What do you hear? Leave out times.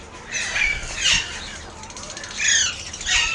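A flock of Alexandrine parakeets calling: clusters of short, harsh, repeated squawks that come and go throughout.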